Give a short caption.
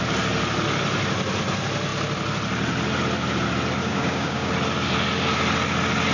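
Sonalika DI-50 RX tractor's diesel engine running at a steady low speed, heard close up from the driver's seat as the tractor moves slowly along.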